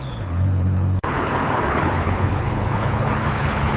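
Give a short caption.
A series of modified cars pulling away one after another under hard acceleration. Each engine note rises and drops back repeatedly as the revs climb and fall.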